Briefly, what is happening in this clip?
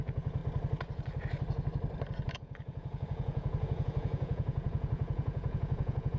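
ATV engine running steadily, its firing pulses dense and even throughout.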